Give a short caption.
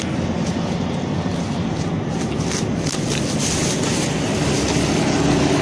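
Steady rumble of road traffic.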